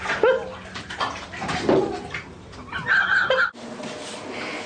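Bathwater splashing in a tub, with a toddler's high squeal a little after three seconds in. The sound then cuts off abruptly to a quieter room hush.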